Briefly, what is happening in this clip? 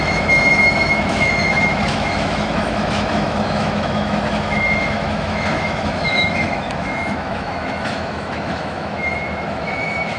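BNSF diesel locomotives rolling slowly past, their wheel flanges squealing on the rail in a high steady tone that breaks off and returns. The sound fades away as the locomotives move off.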